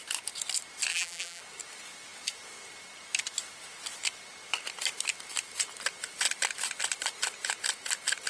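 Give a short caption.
Screwdriver turning small screws in a plastic switch housing.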